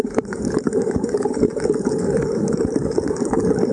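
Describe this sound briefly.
Underwater water ambience.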